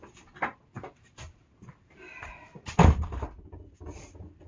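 A series of light clicks and knocks, with one louder, heavier thump about two and a half seconds in.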